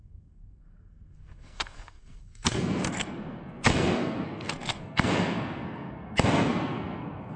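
A volley of shotgun fire from two hunters shooting at incoming ducks: four loud blasts about a second apart, with several fainter, sharper cracks between them. Each loud blast trails off in a long echo.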